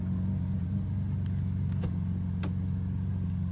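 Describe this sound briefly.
Lamborghini Urus twin-turbo V8 idling steadily, gradually getting quieter.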